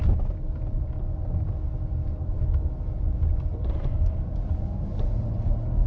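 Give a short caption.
Low road and tyre rumble inside the cabin of a Chrysler Pacifica minivan driving along.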